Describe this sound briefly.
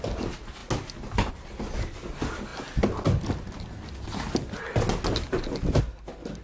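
Boxing-gloved punches landing in a fight: a quick, irregular run of thuds and slaps, a few hits much louder than the rest.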